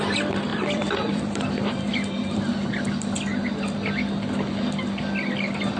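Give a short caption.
Budgerigars chattering: a busy run of short chirps and warbles, with a few sharp clicks along the way and a steady low hum underneath.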